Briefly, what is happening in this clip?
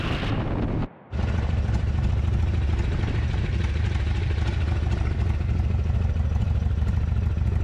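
A 1986 Harley-Davidson FXRP's Evolution V-twin idling steadily and loudly while parked.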